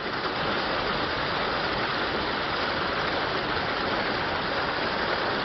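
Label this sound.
waterfall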